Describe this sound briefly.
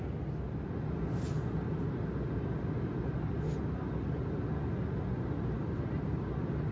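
Steady cabin noise of an Embraer E190 airliner in flight, the engine and airflow rumble heard from a passenger seat.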